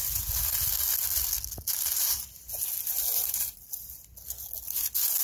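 Dry oak leaves and pine needles crackling and rustling as a hand brushes through them, in several bouts with short pauses between.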